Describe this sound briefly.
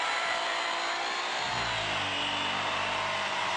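A loud, harsh, unpleasant noise.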